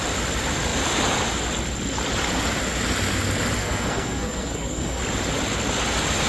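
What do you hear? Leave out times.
Wind rumbling on the microphone over small waves washing onto the beach.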